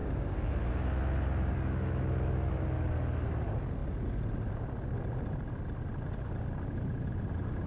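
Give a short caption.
Paramotor engine and propeller running steadily in flight.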